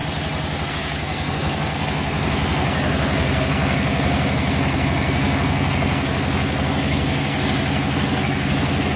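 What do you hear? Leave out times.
Band sawmill running, its band blade sawing lengthwise through a hardwood log.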